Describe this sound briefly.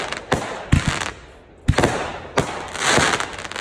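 Consumer aerial fireworks going off in a rapid barrage.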